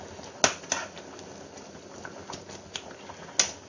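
A utensil stirring Brussels sprouts in thick sauce in a metal frying pan, with a few light clicks and taps against the pan. The sharpest tap comes about half a second in, and another near the end.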